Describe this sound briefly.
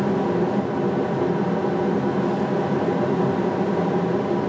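Played-back recording of two industrial fans used as white noise: a loud, steady drone with several steady hum tones in it.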